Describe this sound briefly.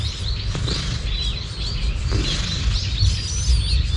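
Small birds chirping again and again over a steady low rumble, with soft rustling and brushing close by as a hand strokes a cat's fur.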